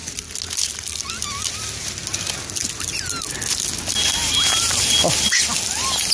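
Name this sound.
monkey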